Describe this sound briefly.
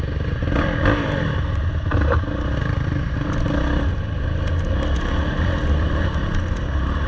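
Dirt bike engine running under load, revving up and down several times, with scattered knocks and clatter.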